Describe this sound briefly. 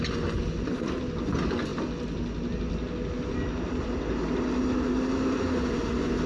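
JCB tracked excavator's diesel engine running steadily under load as it digs and loads rock into a dump truck.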